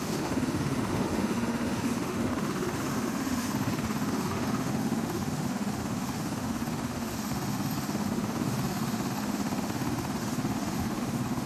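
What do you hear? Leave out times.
MH-60S Sea Hawk helicopter coming in to land.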